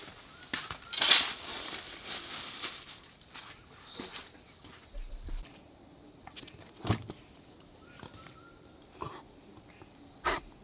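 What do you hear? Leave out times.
Steady high chirring of insects through the whole stretch, with a few sharp knocks.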